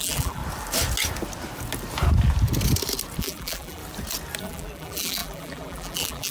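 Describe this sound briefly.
Filleting knife slicing through a codfish on a cutting table: irregular crunching and clicking as the blade cuts through flesh and bone.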